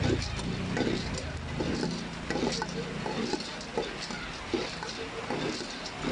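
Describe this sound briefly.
A black plastic spatula stirring unpopped popcorn kernels around in hot oil in an aluminium pot, with irregular scraping strokes and kernels rattling against the metal, over a light sizzle of the oil.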